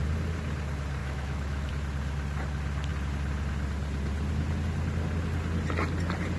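Land Rover Discovery 2 engine running steadily at low revs as it crawls up a rock ledge, with a few short clicks about five and a half seconds in.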